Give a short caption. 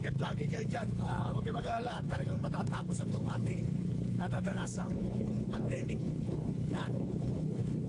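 A man talking over the steady running of a motorcycle engine while riding, with road noise underneath.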